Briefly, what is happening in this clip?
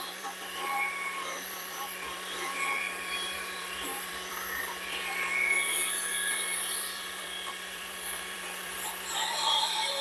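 Stihl MSA 140 C battery chainsaw with a carving bar running and cutting into wood: a steady electric-motor hum under the rasp of the chain, rising and easing as the cut loads and lightens.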